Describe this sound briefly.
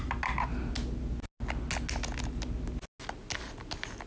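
Rapid clicking and tapping of a small plastic Littlest Pet Shop figure being hopped along a hard floor by hand.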